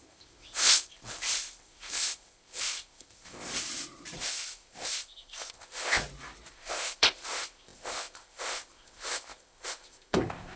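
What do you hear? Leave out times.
Wind rumbling on the microphone with a few light footsteps.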